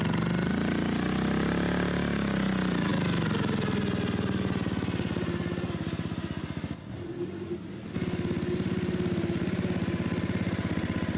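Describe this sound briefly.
Lifted Craftsman LT1000 riding mower's engine running loud under load in sand, its pitch sagging and rising several times as the load and throttle change.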